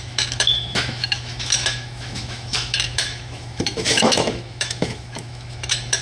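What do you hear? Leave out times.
Irregular metallic clicks and clinks of a wrench working on a brass pressure-test fitting threaded into the oil hole of a Flygt 3152 pump's steel housing, over a steady low hum.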